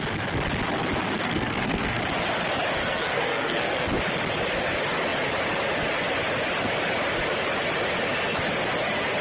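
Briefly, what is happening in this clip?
Grand-finale fireworks barrage: a continuous rumbling din of overlapping shell bursts, so dense and loud that the single bangs run together and the microphone is overloaded.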